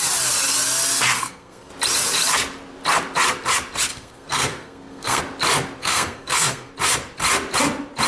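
Power drill turning a 4 1/8-inch hole saw into a white plastic board to cut a shallow recess without going through. It runs steadily for about a second and a half, stops, then from about two and a half seconds in runs in many short bursts, about three a second.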